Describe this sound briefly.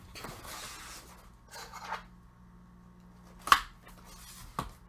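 A cardboard box being handled and unsealed: a few sharp knocks and taps of the box on the tabletop and the rustle of tape seals being peeled off. A steady low hum runs underneath.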